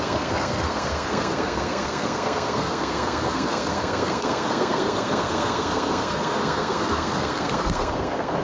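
Small mountain creek's running water: a steady rushing noise, with a faint short knock about seven and a half seconds in.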